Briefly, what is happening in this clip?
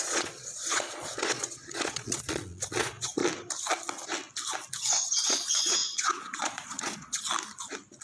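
Crushed white ice being bitten and chewed close to the microphone: a dense, continuous run of crunches. A low hum swells and fades a few times.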